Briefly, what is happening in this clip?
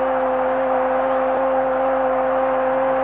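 A football commentator's drawn-out goal cry, one long "gooool" held on a steady pitch, over the noise of a stadium crowd celebrating a goal.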